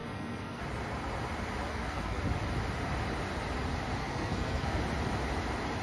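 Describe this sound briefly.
ALFA-X (E956) experimental Shinkansen pulling out of the platform: a steady rumble of the train rolling past, with a whine that rises in pitch as it gathers speed.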